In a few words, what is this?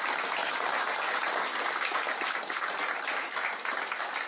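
applause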